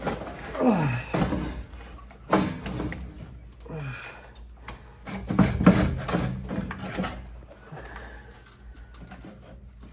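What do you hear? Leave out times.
Tools clinking and knocking on engine parts.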